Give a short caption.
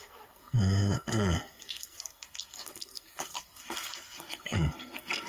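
A person chewing a mouthful of pizza with wet lip-smacking.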